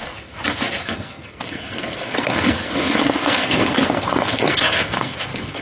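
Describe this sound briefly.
Steel shovels scraping and digging into sand and gravel and tipping it into a wheelbarrow and onto a wire-mesh sieve, the grit and stones rattling.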